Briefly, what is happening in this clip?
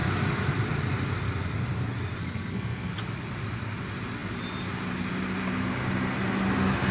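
Road traffic passing on a village road: motor vehicles going by one after another, their engine hum and tyre noise swelling as each passes.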